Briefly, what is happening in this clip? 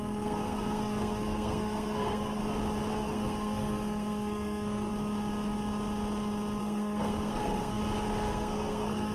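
Brushless electric motor and propeller of an RC flying wing, heard from the onboard camera.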